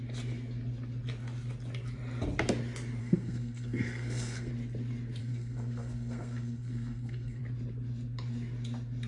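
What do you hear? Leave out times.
People eating at a table: chewing, with small clicks and scrapes of a fork picking at a whole baked fish on aluminium foil, over a steady low hum.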